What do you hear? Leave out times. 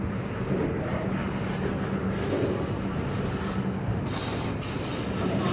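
Freight train of covered hoppers and tank cars rolling slowly past, its steel wheels giving a steady low rumble on the rails.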